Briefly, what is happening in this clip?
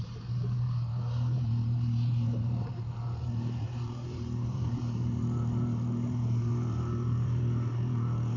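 Petrol-engined vibrating plate compactor running steadily with a low, even hum.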